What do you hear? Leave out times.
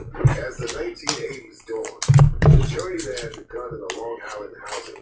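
Irregular light clicks and handling noises across a tabletop.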